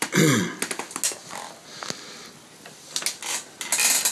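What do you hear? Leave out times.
Kitten scratching and scrabbling inside a pack of photocopy paper: irregular bursts of quick scratchy clicks and rustling, with short pauses between.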